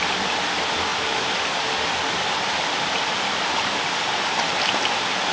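A river running over small cascades: a steady rush of water. A few sharp clicks come near the end.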